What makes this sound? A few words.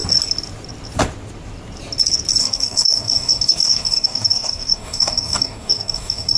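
insect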